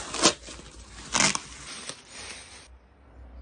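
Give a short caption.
Cardboard box and packaging handled and rustled.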